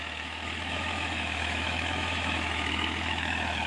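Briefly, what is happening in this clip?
Farmtrac 45 PowerMaxx tractor's three-cylinder diesel engine running steadily under load while pulling a leveller across tilled soil.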